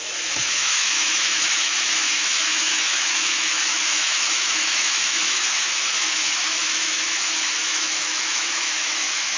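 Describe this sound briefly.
Model electric train running on plastic track across a model truss bridge.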